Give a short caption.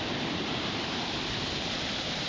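Heavy high-tide surf breaking on a sandy beach: a steady, unbroken rush of waves and foam, with wind buffeting the microphone.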